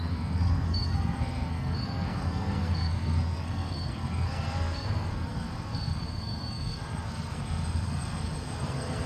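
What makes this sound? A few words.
quadcopter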